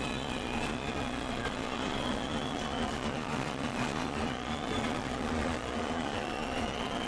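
Heavy engine of an armored police vehicle running with a steady low hum under a constant noisy rush.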